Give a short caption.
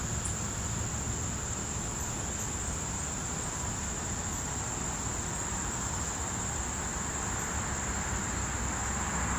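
Insects singing in an unbroken high-pitched drone, over a soft background hiss and low rumble.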